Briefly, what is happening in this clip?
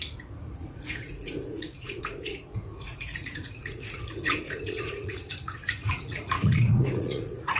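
A whisk beating a runny tahini sauce in a ceramic bowl: faint wet sloshing with many light ticks of the whisk against the bowl.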